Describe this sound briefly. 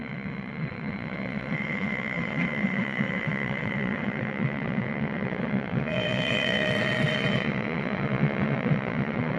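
Stadler FLIRT electric multiple unit EPm-001 rolling past, its wheel-and-rail rumble growing louder.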